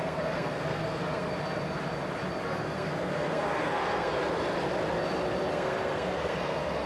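Steady motor-engine drone from the race vehicles around the riders, with a constant hum and no breaks.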